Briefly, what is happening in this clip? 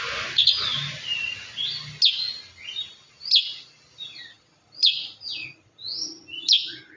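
A caged kurincang calling.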